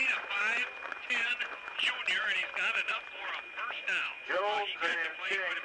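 Play-by-play commentators talking, with a steady high-pitched whine underneath.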